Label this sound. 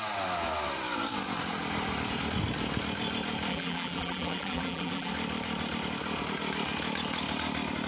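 chainsaw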